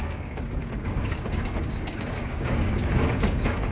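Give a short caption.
Inside a moving lorry's cab: the engine running under load and road noise, with steady rattling and clattering of the cab.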